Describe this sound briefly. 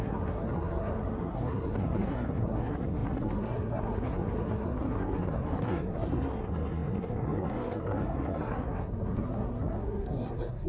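Wind buffeting the microphone of a camera carried down a ski slope.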